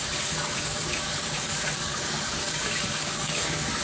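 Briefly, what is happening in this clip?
Bathroom sink tap running steadily.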